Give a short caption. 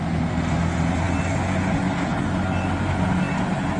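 Kubota DC-70G Plus combine harvester running steadily under load as it cuts rice: a diesel engine hum over the noise of its cutting and threshing works.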